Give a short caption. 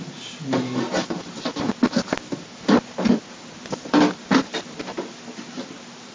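Aluminium side panel of a 2008 Mac Pro tower being fitted back onto the case: metal scraping and rubbing with a series of sharp clicks and knocks.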